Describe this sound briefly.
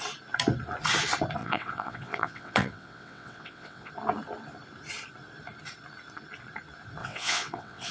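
Saucepan of water at a rolling boil, bubbling with irregular pops and splashes.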